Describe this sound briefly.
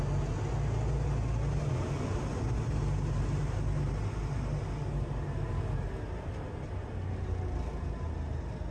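Scania K360UA articulated bus heard from inside the passenger cabin.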